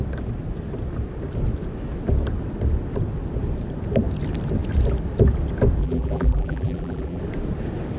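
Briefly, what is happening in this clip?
Wind buffeting the microphone and water slapping against a kayak hull, with scattered low thumps.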